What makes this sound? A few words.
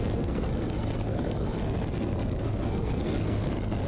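motorcycle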